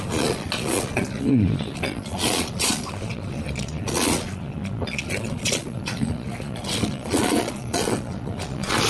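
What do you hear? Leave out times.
Eating noodles with chopsticks from a porcelain bowl: a string of short, irregular slurps and chews, with chopsticks knocking against the bowl, over a low steady hum.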